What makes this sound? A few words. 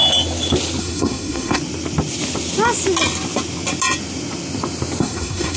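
kitchen utensil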